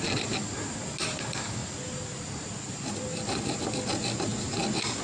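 Phillips screwdriver scraping old rubber grip and grip glue off the end of an ATV handlebar in short rasping strokes, with a few sharp clicks of the tool against the bar, about a second in and again near the end.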